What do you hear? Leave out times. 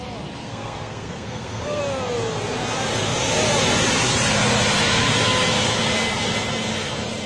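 A column of PT-91M Pendekar main battle tanks driving past one after another.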